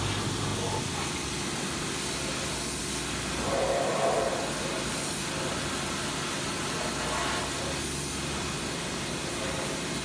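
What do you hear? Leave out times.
Pressure washer running steadily, its water jet hissing as it sprays the underside of a car, over the steady hum of the washer's motor.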